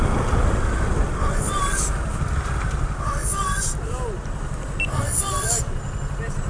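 Motorcycle engine running under way in city traffic, with a continuous low rumble, before easing to a stop.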